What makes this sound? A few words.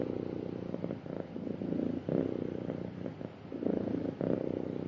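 cat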